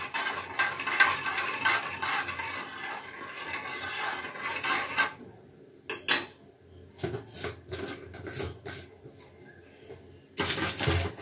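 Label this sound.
stirring pan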